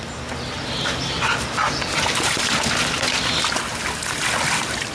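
Black Lab puppy splashing and biting at the water in a plastic kiddie pool filled by a garden hose: a string of irregular small splashes and slaps of water.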